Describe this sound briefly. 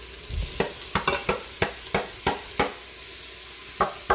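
Diced onion sizzling in hot olive oil in the stainless inner pot of a Mealthy Multipot electric cooker on sauté, a steady hiss.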